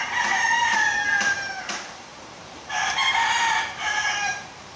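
A rooster crowing twice, faintly in the background, each crow a long call that falls slightly in pitch.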